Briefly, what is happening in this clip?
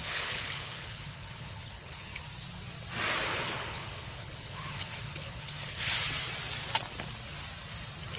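Insect drone, a single steady high-pitched tone, over a low rumbling background.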